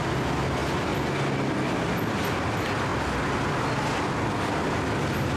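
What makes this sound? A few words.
traffic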